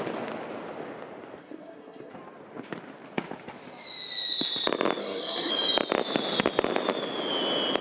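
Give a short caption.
Fireworks display: aerial shells bursting with sharp bangs and a rumbling tail.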